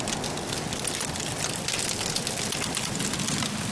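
Wood fire crackling faintly, with scattered small pops and a few sharper snaps through the middle.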